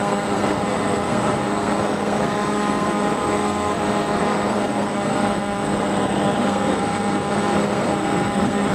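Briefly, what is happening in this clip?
FPV flying wing's motor and propeller running at a steady cruise, heard from on board as a constant droning whine with rushing air noise.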